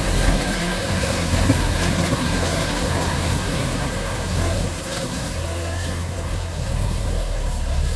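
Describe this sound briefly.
Massey Ferguson 241 tractor's three-cylinder diesel engine running steadily as it pulls a disc harrow through chopped banana stalks.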